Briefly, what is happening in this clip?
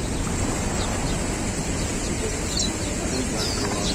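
Outdoor ambience: scattered short, quick chirps of small birds over a steady low rushing noise.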